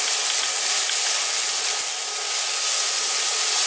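Diced red onion and minced garlic sizzling steadily in hot macadamia nut oil in a skillet on high heat, stirred with a silicone spatula that rubs across the pan.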